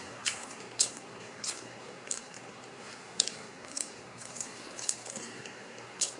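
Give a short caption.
A person eating: biting and chewing, with many irregular sharp wet clicks and crunches.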